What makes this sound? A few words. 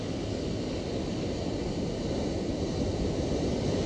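ocean surf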